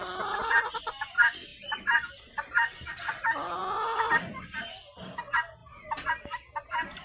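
A flock of chickens clucking and calling, many short overlapping calls with a few longer drawn-out calls about a half and three and a half seconds in; the sound cuts off abruptly at the end.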